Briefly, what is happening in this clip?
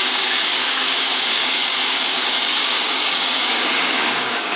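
Electric mixer-grinder blending milk, coffee powder and sugar into cold coffee.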